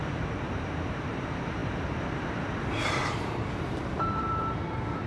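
Steady low rumble of street background ambience. A brief brighter sound comes about three seconds in, and a short held tone about four seconds in.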